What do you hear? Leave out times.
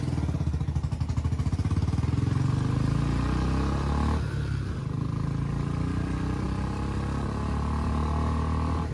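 Royal Enfield Bullet 350's single-cylinder engine running loud through an aftermarket 'Mini Punjab' silencer while riding.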